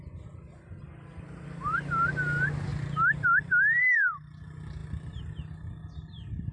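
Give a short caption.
Common hill myna whistling.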